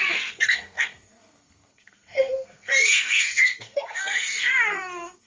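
A baby babbling and letting out high-pitched, drawn-out squeals in several separate bursts, the longest about four seconds in.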